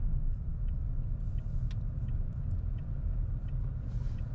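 Car driven slowly, heard from inside the cabin: a steady low rumble of engine and tyres, with faint ticks now and then and a sharp click at the end.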